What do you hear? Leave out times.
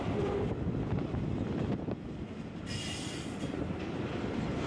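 Long freight train's cars rolling steadily past: steel wheels rumbling and clattering over the rail joints.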